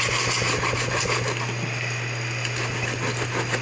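Knife slicing through a cooked steak on a wooden cutting board: faint scraping and light knocks, most of them in the first second or two, over a steady low hum.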